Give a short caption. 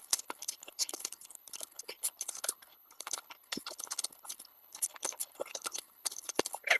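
Rapid, irregular metallic clicking and clinking of a ratchet and wrenches tightening the bolts of the pinion housing on a tractor's front-axle differential.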